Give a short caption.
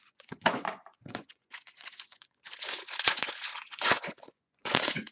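Cardboard trading-card box being opened and its contents handled: an irregular run of crunching, tearing and rustling noises.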